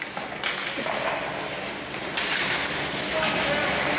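Ice hockey rink ambience: spectators' voices and calls echoing in the arena, with a few light clacks of sticks and puck in the first second. The crowd noise swells a little about two and a half seconds in.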